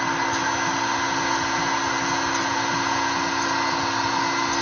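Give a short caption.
Older water-cooled CNC milling machine's spindle running steadily while a mill bit cuts a jewelry wax.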